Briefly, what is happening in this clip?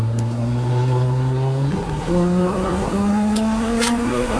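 Supercharged Honda S2000's inline-four engine, heard from inside the cabin on track. It holds a steady note.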